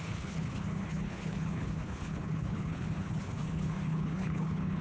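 Steady low hum of a distant motor, with a few faint ticks.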